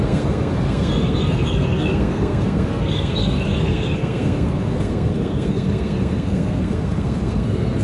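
Steady low rumble of a busy Shinkansen station platform beside a standing bullet train. Two short bursts of high, bird-like chirping come about a half and two and a half seconds in.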